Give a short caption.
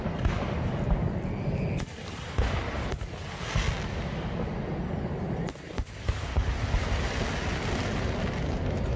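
Aerial fireworks display: a rapid barrage of sharp bangs, one after another, over continuous crackling and low rumble.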